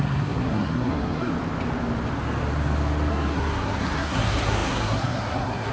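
Town street traffic ambience: a steady low engine hum from vehicles under a wash of road noise, with a little more hiss near the end.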